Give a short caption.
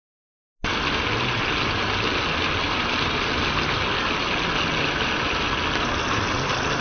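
Chicken adobo simmering in its sauce in a wide pan: a steady, even bubbling hiss.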